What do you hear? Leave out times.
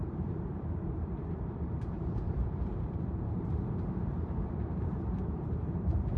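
Steady low road and tyre rumble of a car driving at moderate speed, heard inside the cabin.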